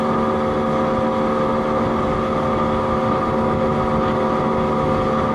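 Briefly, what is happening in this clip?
Outboard motor of a small open fishing boat running at a steady speed.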